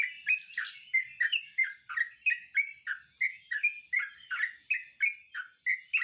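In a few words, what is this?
bulbul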